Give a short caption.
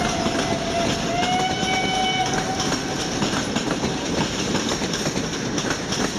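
Steam-hauled train of vintage coaches rolling out over station points: a steady rumble with wheel clatter throughout.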